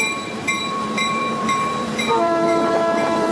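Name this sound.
train horn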